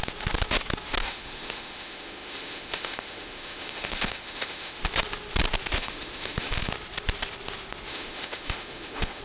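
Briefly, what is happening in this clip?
Sharp crackling pops in irregular clusters, some quick runs of several together, over a faint steady wavering hum.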